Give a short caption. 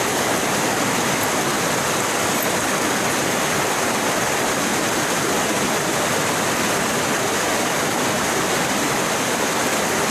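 A small mountain stream running over rocks: a steady rush of water.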